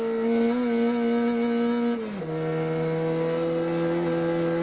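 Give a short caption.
Race car engine at high revs, heard from inside the cockpit.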